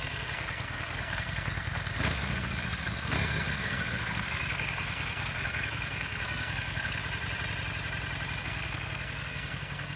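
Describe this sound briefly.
2013 Harley-Davidson XL1200X Forty-Eight's 1200 cc air-cooled V-twin, freshly started, idling steadily on the enricher with an RSD air cleaner and running cleanly with no odd noises.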